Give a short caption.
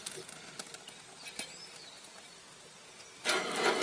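Water running from a jerry can's tap into a stainless steel Kelly kettle.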